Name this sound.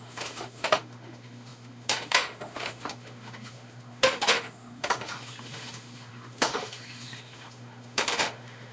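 dishes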